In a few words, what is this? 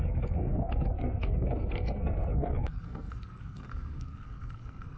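wind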